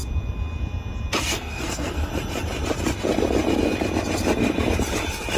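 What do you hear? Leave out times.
Axial Capra RC rock crawler with a 4600kv brushless motor whirring as it crawls up rock.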